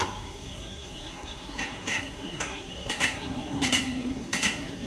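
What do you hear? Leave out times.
Hand-cranked horn gramophone being wound and handled: a few separate clicks.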